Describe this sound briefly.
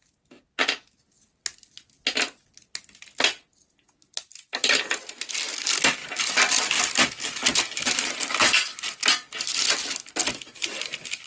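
Cooled, hardened peanut brittle being snapped into pieces by hand: sharp cracks and crunching.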